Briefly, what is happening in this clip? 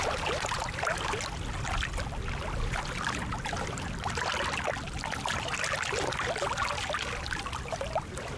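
Small waves lapping against the rocks of a lakeshore embankment: irregular little splashes and trickles that come and go throughout.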